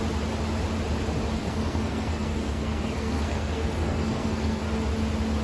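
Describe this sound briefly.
Passenger ferry under way: a steady rush of wind and churning water with a low engine hum holding one pitch underneath, wind buffeting the microphone.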